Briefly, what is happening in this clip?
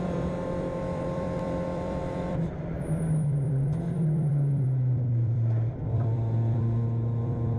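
A Ford Puma race car's four-cylinder engine, heard from inside the cabin, pulling hard, its pitch climbing and dropping with gear changes and braking.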